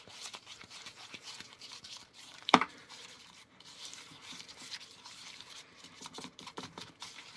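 Cake batter being stirred and scraped in a small mixing bowl with a small utensil: soft, irregular wet scraping and light ticks, with one sharp click about three seconds in.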